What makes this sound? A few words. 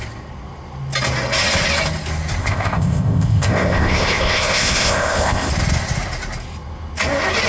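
car engine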